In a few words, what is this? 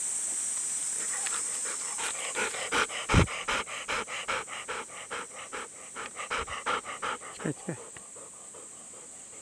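dog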